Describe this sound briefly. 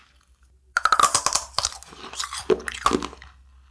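Close-up crunching and chewing of a frozen wax-bottle candy (Nik-L-Nip): irregular clusters of sharp crackling bites and chews with short pauses between them.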